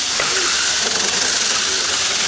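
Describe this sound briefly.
Radio-controlled monster truck running across a concrete floor, its drivetrain and tyres making a steady high hiss.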